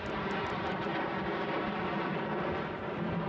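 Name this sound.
jet aircraft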